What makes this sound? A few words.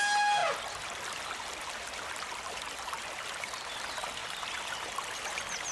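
water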